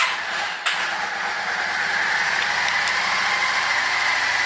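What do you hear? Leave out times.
2004 Yamaha V Star 650 Classic's air-cooled V-twin starting.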